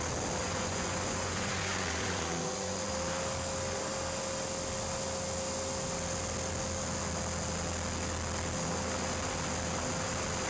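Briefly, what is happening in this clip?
Align T-Rex 500 electric RC helicopter heard from its onboard camera: the motor and rotor run with a steady whine over rushing noise.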